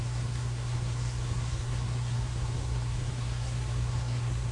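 Steady low electrical hum with an even hiss over it, unchanging throughout: the recording's background noise, with no other sound.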